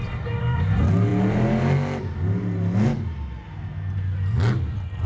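Monster truck engine revving hard during a freestyle run, its pitch climbing and falling in repeated surges. Two sharp cracks come about four and a half seconds in.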